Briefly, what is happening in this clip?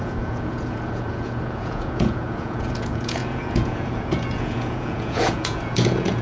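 Trading cards and cardboard boxes being handled on a tabletop: scattered light knocks and rustles over a steady electrical hum.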